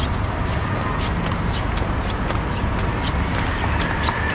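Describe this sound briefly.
Street ambience: a steady low rumble of road traffic, with the walker's footsteps ticking on paving throughout.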